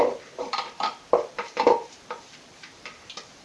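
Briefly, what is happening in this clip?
Chopped nuts being poured and shaken out of a plastic food-processor bowl into a mixing bowl, making irregular clattering taps.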